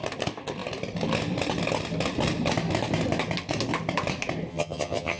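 Paintball markers firing during a game: a rapid, irregular stream of sharp pops, several a second.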